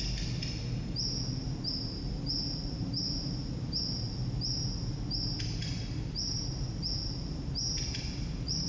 Charleroi, Belgique - Common Redstart
Into the 'AGC Roux' abandoned factory, an angry Common Redstart, longly shouting on different places of a wide hall.
Charleroi, Belgium, 5 August 2018